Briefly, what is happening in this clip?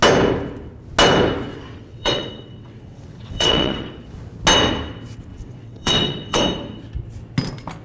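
Hammer blows on an axle nut threaded onto the front axle shaft of a 1999 Chevrolet Tahoe, knocking the wheel hub bearing assembly loose from the steering knuckle.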